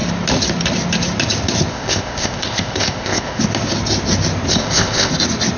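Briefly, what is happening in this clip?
A small stiff brush scrubbing dirt off an electric fan's motor housing and bearing frame. It makes a rapid, irregular scratching, with small knocks from the plastic and metal parts being turned in the hand.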